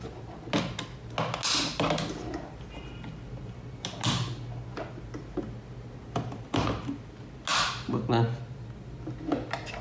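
Scattered clicks, knocks and rustles of hands handling plastic smart-home devices and their cables, as a power plug is pushed into a power-strip socket; a few sharper clicks come near the end.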